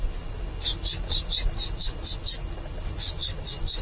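Felt-tip marker stroking on paper, drawing a row of loops: faint quick strokes, about four a second, in two runs with a short pause between them.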